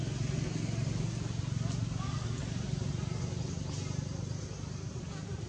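A steady low hum under outdoor background noise, with faint, indistinct voices in the distance.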